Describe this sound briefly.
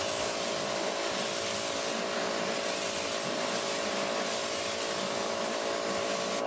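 Pressure washer running: a steady motor whine over the hiss of the water jet rinsing a car bonnet.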